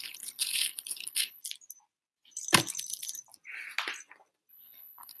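Paper rustling and a few clicks as the pages of a picture book are handled and turned. There is a crackly rustle over the first two seconds and a sharp click near the middle.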